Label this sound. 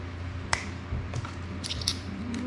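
hand tools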